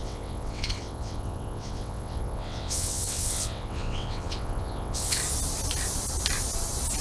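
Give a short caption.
Aerosol can of spray adhesive hissing in several bursts.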